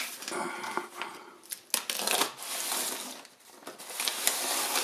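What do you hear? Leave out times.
A knife slicing through the packing tape on a cardboard box in several long rasping strokes, with clicks and scrapes from the cardboard.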